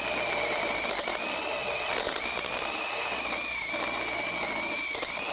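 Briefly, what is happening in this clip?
A 2-1/4 inch one-piece carbide hole saw in a 12-volt cordless hand drill running at high speed, cutting through the last uncut part of a quarter-inch steel plate, with a high whine that wavers slightly in pitch.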